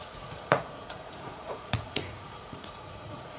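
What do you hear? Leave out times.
Plastic K'nex rods and connectors clicking as they are pressed and snapped together by hand: a scattering of small sharp clicks.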